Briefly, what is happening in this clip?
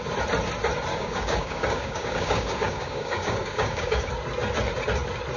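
Screw-shell forming machine running steadily: a continuous rapid mechanical clatter of many small strikes over a low rumble.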